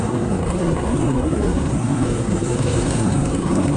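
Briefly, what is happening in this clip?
Motorcycle engine running steadily under way, with wind noise.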